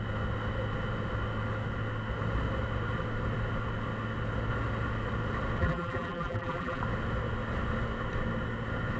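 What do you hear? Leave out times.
Mondial Drift 125 motorcycle's 125 cc engine running steadily while riding along, heard from the bike.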